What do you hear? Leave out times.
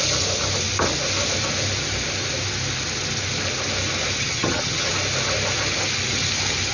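Melted butter sizzling in a frying pan while flour is stirred in with a wooden spatula to make a roux for white sauce. The steady sizzle is broken by a few sharp knocks of the spatula against the pan.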